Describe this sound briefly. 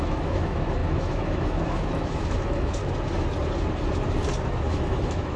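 Bristol VR double-decker bus under way, heard from the upper deck: its rear-mounted Leyland 501 six-cylinder diesel runs steadily, mixed with body rattles.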